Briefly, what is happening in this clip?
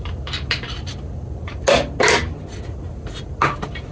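Hand tool strokes scraping along the edge of a wooden panel. A few separate strokes come first.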